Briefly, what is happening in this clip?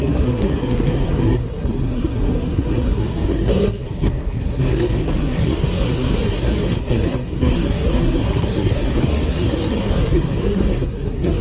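Motorcycle riding at speed, heard from a camera mounted on its fairing: heavy wind rush over the microphone covers everything. The engine's whine rises and falls underneath it.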